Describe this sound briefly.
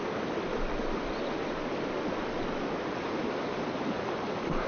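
Steady rush of the River Dart flowing nearby.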